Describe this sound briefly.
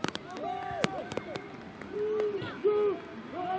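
Voices shouting and calling across a youth rugby pitch during play, short calls overlapping one after another, with scattered sharp knocks among them.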